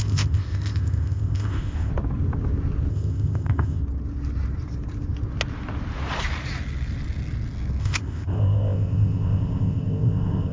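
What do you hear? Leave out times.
Fishing kayak under way: paddle and gear knocking on the plastic hull over a steady low rumble.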